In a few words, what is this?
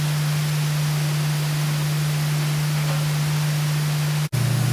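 hum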